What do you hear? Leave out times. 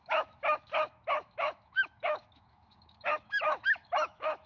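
Beagles giving tongue on a rabbit's trail.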